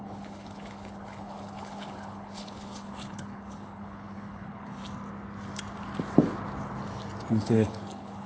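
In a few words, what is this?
carburettor handling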